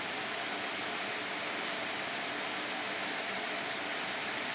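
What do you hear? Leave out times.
Steady rain falling and splashing on a wet street and roofs, an even, unbroken hiss.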